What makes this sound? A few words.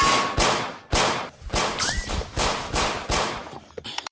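gunshot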